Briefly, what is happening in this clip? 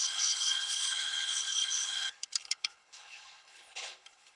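Bandsaw cutting a block of wood: a steady motor and blade whine with the rasp of the blade going through the wood.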